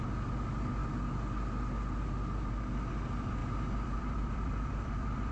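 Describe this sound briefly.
Ford Tri-Motor's radial engines and propellers droning steadily in cruising flight, heard from inside the cabin: an even low rumble with a steady high tone over it.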